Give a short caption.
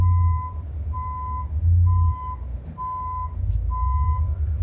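Gravel dump truck backing up.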